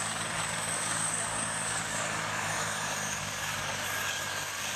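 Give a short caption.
Bell 412 helicopter's twin turbines and four-bladed main rotor, hovering low and setting down on its skids: a steady rotor thrum under a high turbine whine.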